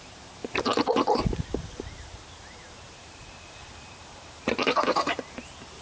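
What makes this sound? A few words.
goat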